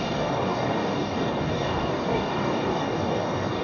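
Saturn V moon rocket's first-stage engines firing at liftoff: a dense, steady rumbling noise with no break.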